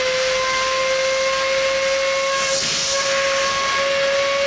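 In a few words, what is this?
gyroscope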